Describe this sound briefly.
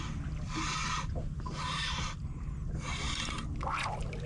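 A small fish being unhooked by hand: water trickling and dripping, with short hissy splashes and scattered clicks of handling, over a steady low hum.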